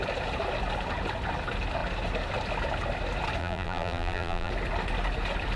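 Steady trickle and splash of water pouring out of a running submersible pump's discharge at full 50 Hz speed, with no back pressure, so there is a lot of flow.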